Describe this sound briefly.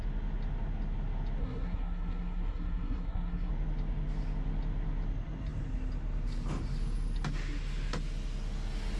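Semi truck's diesel engine running steadily, a low drone heard from inside the cab.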